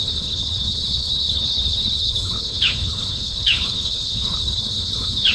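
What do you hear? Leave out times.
Steady high insect drone, like crickets, with bird calls over it.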